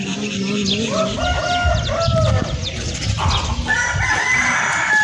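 A rooster crowing in two long calls, the second higher-pitched, about four seconds in.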